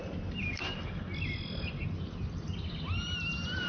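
Wild birds chirping and whistling over a faint outdoor hiss, with a clear held whistle in the last second. A single short click about three-quarters of a second in.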